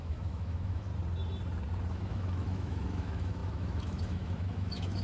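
Steady low rumble of street traffic and a moving vehicle, with two brief high beeps near the end.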